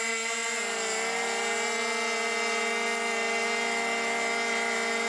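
Small model airplane engine running steadily at high revs, a high-pitched buzz.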